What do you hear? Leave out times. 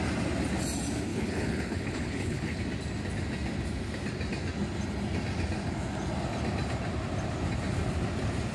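Freight cars of a Union Pacific manifest train rolling past: a steady, loud rumble of steel wheels on the rails, with scattered clicks and clacks as the wheels run over the track.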